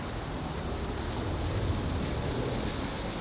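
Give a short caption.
Steady low rumble of outdoor background noise, with a faint, evenly pulsing high hiss above it.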